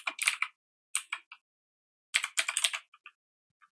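Computer keyboard being typed on in three short bursts of keystrokes, with pauses of about a second between them and a couple of faint taps near the end.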